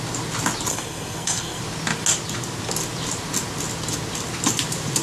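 Scattered light clicks and taps as the metal body of a Kodak Retina IIIc camera is handled and turned over in the hands: about five sharp ticks at uneven intervals, over a faint steady low hum.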